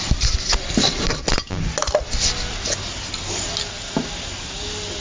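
A few clicks and knocks of objects being handled and set down on a workbench, the loudest about a second in, then quieter rustling handling.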